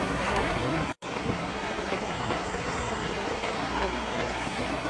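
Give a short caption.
Boeing 777-300ER climbing out after takeoff: its GE90 engines give a loud, steady jet roar with a faint whining tone that slowly falls in pitch.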